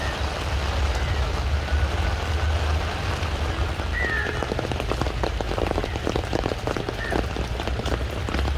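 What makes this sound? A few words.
rain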